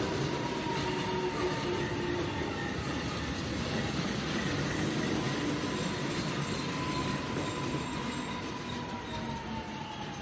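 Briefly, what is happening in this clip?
Korail electric commuter train pulling in past the platform: the wheels rumble and click over the rail joints.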